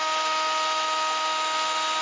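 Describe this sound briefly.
Table-mounted router running at full speed with a steady high whine.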